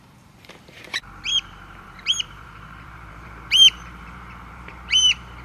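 A bird flying overhead gives short, high calls, each rising and then falling in pitch. There are four calls about a second apart, and the last two are doubled.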